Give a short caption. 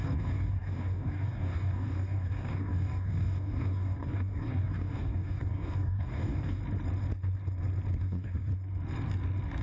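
A bicycle riding over wet pavement, heard through a camera mounted on its seat post: a loud, steady low rumble of road and frame vibration with no breaks.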